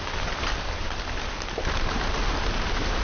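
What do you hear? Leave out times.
Heavy rain falling steadily, a dense hiss with scattered drop ticks.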